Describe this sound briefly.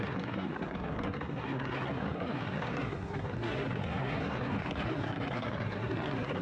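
Wind rushing over the microphone of a moving motorcycle.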